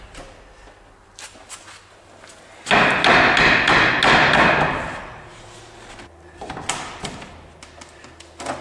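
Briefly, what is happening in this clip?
Handling noise at a metal electrical panel: scattered knocks, clunks and clicks.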